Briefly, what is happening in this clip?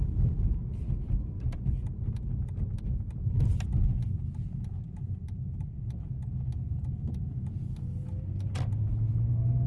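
BMW E46's M54 straight-six engine pulling hard at around 4,000 rpm, heard from inside the cabin.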